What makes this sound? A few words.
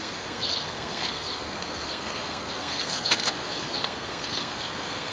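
bird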